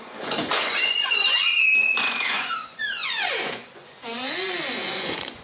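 A hinged French patio door is unlatched and swung open, its hinges squealing and creaking in several long gliding tones, one of them falling steeply.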